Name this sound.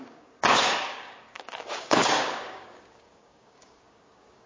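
nail gun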